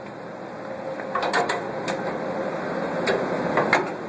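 Irregular metallic clicks and clanks of a wrench working a locking bolt on the base of a Simplex 35mm cinema projector. There are about seven or eight of them, starting about one and a half seconds in.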